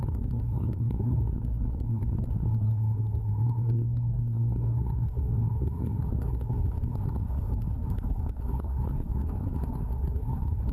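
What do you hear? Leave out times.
Electric motor and propeller of a radio-controlled model aircraft, picked up by its onboard camera, running steadily throughout. Its pitch shifts a couple of times.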